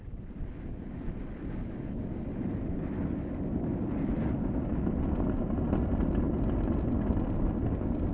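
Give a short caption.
Falcon 9 first stage's nine Merlin engines at full thrust during ascent, a deep, noisy rumble that grows steadily louder.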